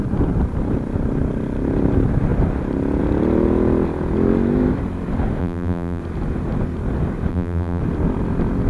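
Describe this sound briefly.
Husaberg FE570 dirt bike's single-cylinder four-stroke engine heard from the rider's helmet.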